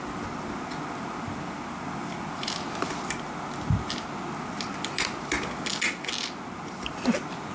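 A cat batting a small, hard dried persimmon seed on a wooden floor: scattered sharp clicks and taps, with a soft thump about three and a half seconds in and a quick run of clicks a little past halfway.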